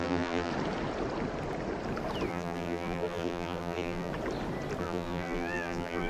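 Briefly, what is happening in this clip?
Steady sea surf washing onto a beach. Birds call over it off and on.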